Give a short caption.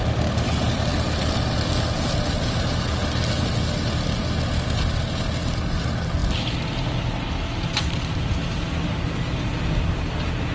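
Vehicle engine running steadily, a continuous low-pitched drone.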